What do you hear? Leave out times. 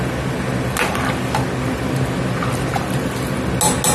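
Stirring a pot of chili sauce in an enamelled Dutch oven, with sharp clinks of the spoon against the pot.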